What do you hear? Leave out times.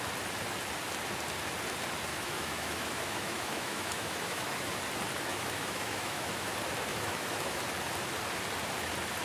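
Heavy rain falling in a steady, dense hiss.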